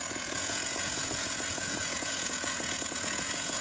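Paramotor engine running steadily with the propeller turning, an even rapid firing beat with a steady high whine over it, just after being pull-started.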